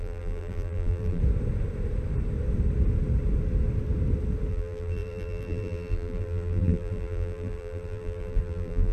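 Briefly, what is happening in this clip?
Xiaomi Mi Scooter Pro 2 electric scooter riding at steady speed: the hub motor's steady whine over a low rumble of tyres on asphalt and wind on the microphone.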